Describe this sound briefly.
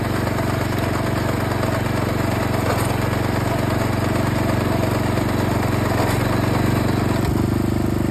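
Kubota RA30 walk-behind rice binder's small engine running steadily as the machine cuts and ties rice.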